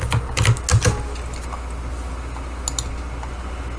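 Computer keyboard typing: a quick run of keystrokes over the first second or so, then a few scattered clicks.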